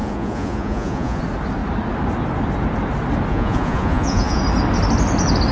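Steady rumble of distant road traffic, slowly growing louder, with a small bird singing a high warbling phrase for about two seconds near the end.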